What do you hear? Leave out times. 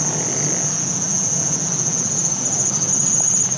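Insects trilling continuously at a high pitch, a steady, finely pulsing buzz over a low steady rumble.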